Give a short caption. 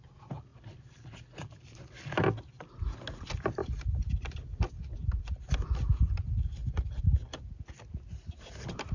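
Scattered small clicks, taps and scrapes of hard plastic being handled as the foot pedals of a Thetford Aqua Magic IV RV toilet are worked and their thin flush-cable wires are guided into the pedal slots.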